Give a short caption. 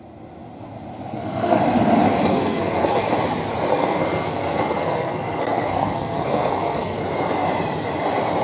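Indian Railways locomotive-hauled express train passing close by at speed.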